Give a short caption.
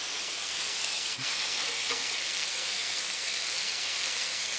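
Marinated beef for carne asada sizzling on a hot Blackstone flat-top griddle as slices are laid down one after another beside cooking chicken.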